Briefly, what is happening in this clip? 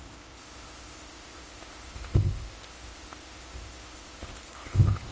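Water lapping against the hull of a fishing kayak in a choppy sea, broken by four dull low thumps.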